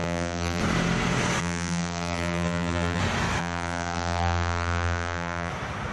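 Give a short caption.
A motorcycle passes close.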